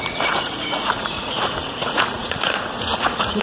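Footsteps crunching on a sandy gravel path, irregular steps every third to half second over outdoor background hiss. A voice starts right at the end.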